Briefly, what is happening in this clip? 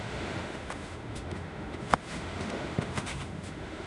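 Steady wash of sea surf, broken by a few sharp clicks.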